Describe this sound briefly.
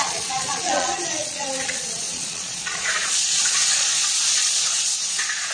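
Pig trotters frying in a large iron wok, a loud steady sizzle as they are stirred with a ladle.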